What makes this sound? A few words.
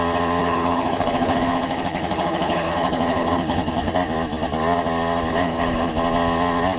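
motorcycle engine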